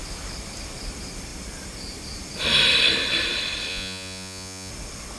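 Insects chirping in a steady pulsing rhythm. About two and a half seconds in, a short, loud breath sound from a person rises and fades over about a second.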